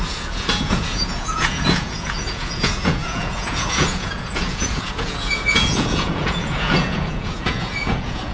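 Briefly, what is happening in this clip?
Freight train wagons rolling past: a steady rumble of steel wheels on rail with rapid clicks and knocks over the rail joints, and brief high wheel squeals now and then.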